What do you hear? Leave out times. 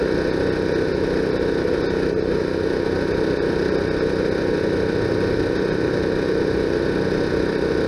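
A motor running steadily at one constant speed: an even hum with several held tones that does not change.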